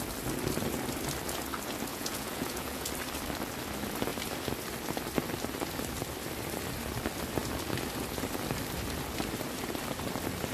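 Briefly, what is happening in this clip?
Steady rain falling on roofs and a wet concrete alley.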